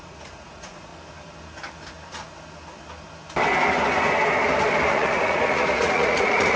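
Lionel O gauge model train running on three-rail track, a steady rumble that starts suddenly a little over three seconds in and grows louder as the train comes closer. Before it, only faint room noise with a few light clicks.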